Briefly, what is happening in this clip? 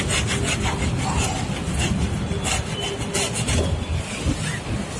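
A hooked metal hand tool scraping and cutting through a tree's root ball to thin out the roots.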